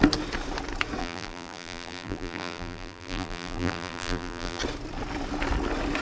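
Mountain bike rolling down a dirt and gravel singletrack: steady tyre noise on the trail, with scattered clicks and rattles from stones and the bike's chain and frame.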